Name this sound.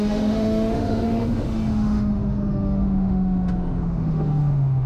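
car engine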